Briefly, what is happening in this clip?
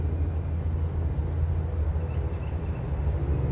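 Crickets trilling steadily on one high tone.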